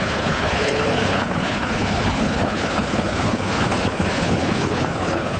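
Two coupled Konstal 105N-type tram cars passing close by, their wheels and running gear making a steady rumble on the rails, with a brief faint whine a little over half a second in.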